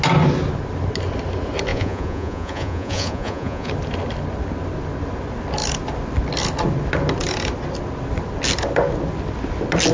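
Ratchet wrench clicking in short bursts as it turns a bearing puller's screw, drawing a worn ball bearing off a lathe's gear selector shaft. A single sharp metal clack just after the start is the loudest sound.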